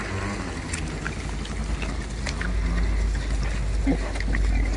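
Wild boars foraging in gravel: faint snuffling and a few low grunts, with scattered small clicks of stones.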